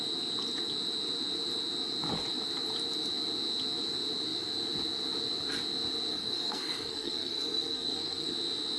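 Water boiling hard in an electric hot pot with leafy greens just added: a steady bubbling rush. A thin steady high whine runs underneath, with a few light clicks.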